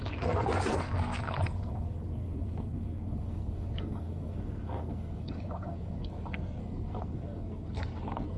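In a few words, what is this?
fish splash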